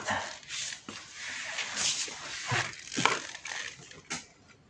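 Irregular rustling and scraping handling noise with a few sharp clicks, fading out near the end.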